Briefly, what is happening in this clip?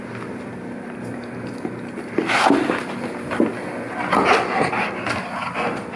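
Golden retriever chewing and tearing a cardboard cereal box, with crackling rips and crunches.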